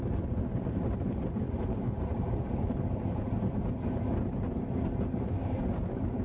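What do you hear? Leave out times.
Class 421 slam-door electric multiple unit running at speed, heard from an open window: a steady rumble of wheels on rail.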